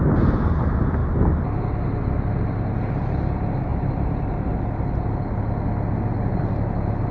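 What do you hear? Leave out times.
City street traffic noise: vehicles passing over a steady low hum.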